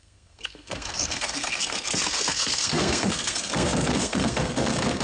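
Dense, rapid rattling and knocking clatter, starting about half a second in and running on with uneven loudness.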